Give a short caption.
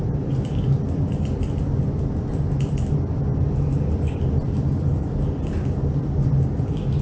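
Small airbrush air compressor running with a steady low hum, with faint light clicks as the airbrush and paint dropper are handled.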